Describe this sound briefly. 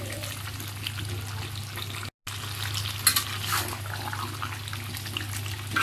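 A spatula stirring and scraping a thick beef and cabbage curry in a black karahi, in irregular strokes against the pan, over a steady low hum.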